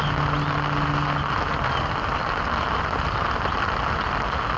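Steady rain falling on a pond, an even hiss of drops. A low steady hum sits under it and stops about a second in.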